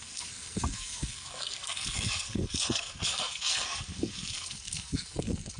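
A bamboo fish trap being lifted out of shallow water among rice plants: water splashing and dripping, stalks rustling, and a run of uneven low thumps from wading steps in mud.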